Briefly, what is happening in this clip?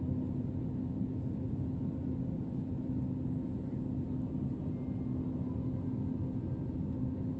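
Airliner cabin noise on the landing approach: the steady rush of jet engines and airflow over the fuselage, with a constant low hum underneath.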